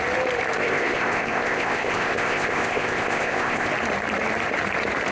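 Audience applauding steadily, with one short cheer rising and falling about half a second in.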